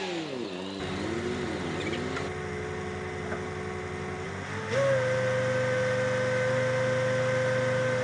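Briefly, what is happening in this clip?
Small farm tractor engine running: it idles steadily.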